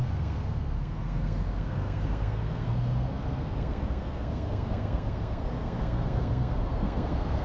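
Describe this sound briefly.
Car driving along a town road.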